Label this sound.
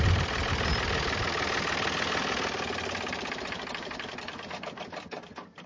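tractor engine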